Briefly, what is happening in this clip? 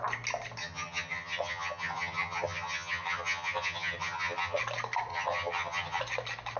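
Eggs being beaten with a utensil in a bowl.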